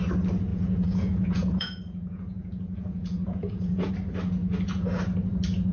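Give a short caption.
Chopsticks and a spoon clicking and clinking against bowls and a metal serving tray as two people eat.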